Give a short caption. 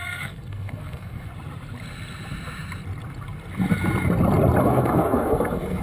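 A scuba diver breathing underwater through a regulator.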